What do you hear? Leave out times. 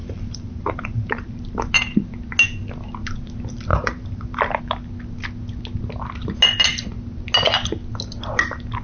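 A metal spoon scraping and clinking against a small glass baby-food jar, and wet mouth sounds of eating pear and blueberry purée off the spoon, heard as scattered short clicks and smacks.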